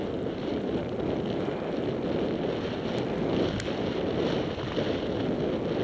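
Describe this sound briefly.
Steady rush of wind over the microphone of a camera carried by a skier descending through deep powder, mixed with the hiss of skis through the snow, swelling now and then with the turns.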